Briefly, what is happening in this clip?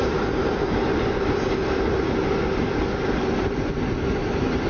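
South Western Railway class 455 and 456 electric multiple units departing.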